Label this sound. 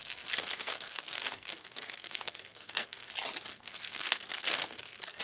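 card pack wrapper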